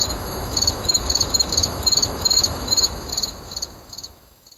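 Crickets chirping faintly in short repeated pulsed chirps, a night insect chorus that fades out near the end.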